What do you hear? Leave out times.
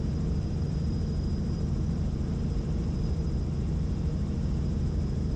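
Helicopter in flight: steady, unbroken engine and rotor noise, heaviest in the low end, with a thin high whine held steady over it.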